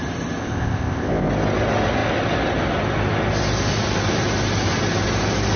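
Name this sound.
machinery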